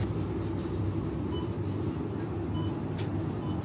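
Supermarket background: a steady low hum from refrigerated display shelves, with a few faint short high beeps and one sharp click about three seconds in.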